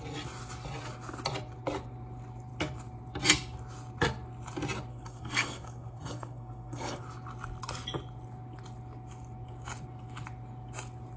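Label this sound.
spoon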